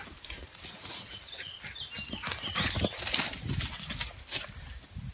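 Footsteps on a dirt path, an irregular run of crunching steps that eases off near the end.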